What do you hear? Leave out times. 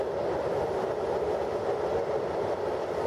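Freight train of covered hopper wagons passing at speed: a steady loud rolling of steel wheels on the rails.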